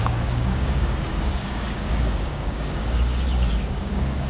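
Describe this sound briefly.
Street ambience with motor traffic passing, heard as a steady low rumble.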